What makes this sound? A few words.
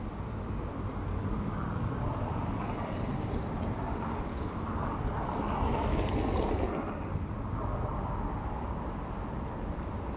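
traffic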